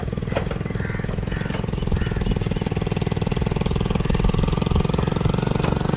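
A motor vehicle's engine running steadily with a fast, even beat, getting gradually louder as it comes closer.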